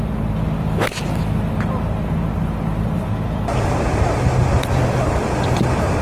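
Golf club strikes on the ball: a sharp crack about a second in, then a crisp club-on-ball click from a short chip shot about five seconds in, and one more click a second later.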